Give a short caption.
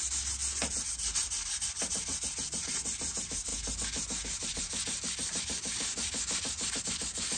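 A cloth rubbing oil into a guitar fretboard, soft back-and-forth wiping strokes along the neck and over the frets.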